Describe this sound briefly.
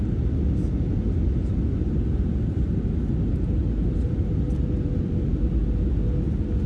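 Steady cabin noise inside an Airbus A320 airliner in flight: a deep rumble of jet engines and airflow.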